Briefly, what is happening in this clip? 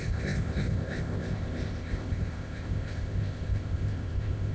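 Freight train cars rolling past close by: a steady rumble of steel wheels on the rails with some rhythmic clatter.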